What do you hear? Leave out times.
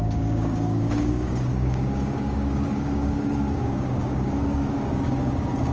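Dennis Dart SLF single-deck bus under way, heard from inside the saloon: its diesel engine and drivetrain give a steady low drone over road noise.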